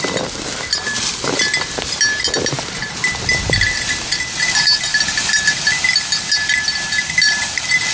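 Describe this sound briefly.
A small bell on a bird dog's collar tinkles unevenly as the dog moves through the cover. Dry weeds and brush swish against legs underneath it.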